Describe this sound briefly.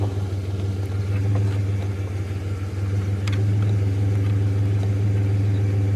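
Chevrolet pickup truck's engine idling steadily, a low even hum throughout.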